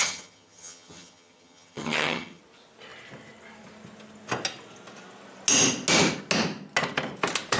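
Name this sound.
power tool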